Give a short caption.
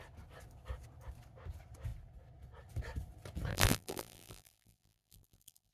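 Large-breed puppy panting in quick, even breaths.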